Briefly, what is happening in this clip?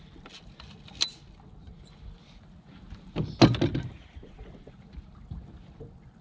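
Water lapping against a fibreglass bass boat's hull.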